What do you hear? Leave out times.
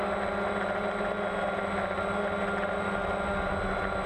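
Motor and propellers of a small remote-controlled FPV aircraft, heard close up from the onboard camera: a steady hum of several even tones that waver a little in pitch, with wind rumble on the microphone.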